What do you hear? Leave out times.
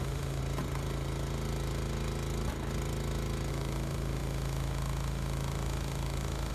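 Skip truck's engine running steadily while its hydraulic lift arms raise three loaded bulk bags on chains, a constant rattling drone.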